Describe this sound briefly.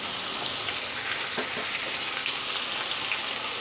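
Paneer cubes and green capsicum sizzling in hot oil in a non-stick wok, with a few faint clicks.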